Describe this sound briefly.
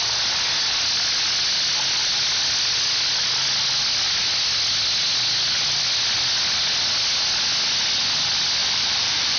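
Several demolition derby cars' engines running and revving hard, loud and steady.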